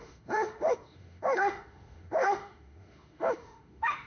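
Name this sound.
dog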